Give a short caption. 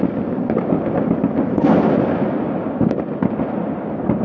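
Many fireworks going off at once: a dense, continuous rumble of distant bangs with frequent sharper cracks on top.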